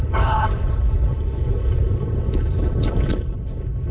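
Wind buffeting a bicycle-mounted camera's microphone as the bike rides along a road, a steady low rumble. A short horn toot sounds about half a second in, and a few sharp clicks come around three seconds in.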